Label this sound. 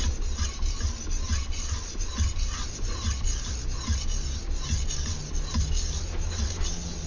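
knife sharpening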